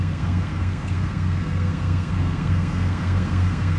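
Heavy construction machinery running steadily in a tunnelling shaft: a low droning hum that throbs evenly about five times a second.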